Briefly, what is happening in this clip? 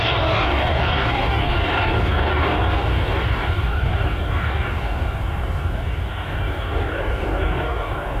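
Airbus A220-300's Pratt & Whitney PW1500G turbofan jet engines under power on a touch-and-go roll.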